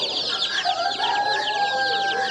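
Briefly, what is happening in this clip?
A crowd of baby chicks in wire cages peeping all at once: a dense, unbroken chorus of short, high-pitched falling peeps, with fainter lower calls scattered underneath.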